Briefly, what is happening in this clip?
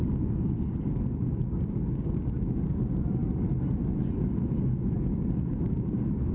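Boeing 737 engine and airflow noise heard from inside the aircraft in flight after departure: a steady low rumble with a constant low hum.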